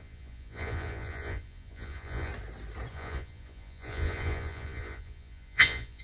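Four scraping or rubbing strokes, each under a second to about a second long, then a sharp click about five and a half seconds in and a fainter click soon after.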